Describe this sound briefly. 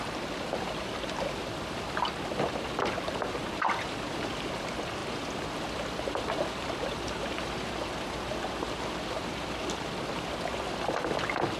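River water running over a shallow, stony bed, with stones knocking together sharply now and then as the rocks of the bed are walked on and turned over in the search for jade.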